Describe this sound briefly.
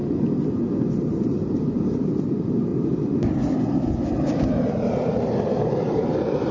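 Homemade propane-fired foundry furnace running, its gas burner making a loud steady rushing noise with slow shifts in tone while lead melts in the crucible.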